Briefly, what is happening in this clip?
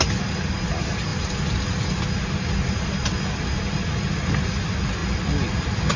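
Steady low rumble of cabin noise inside a Boeing 787-8 airliner, with a few faint clicks.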